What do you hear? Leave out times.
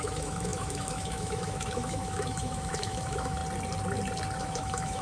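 Water trickling and splashing in koi show vats, over a steady thin tone.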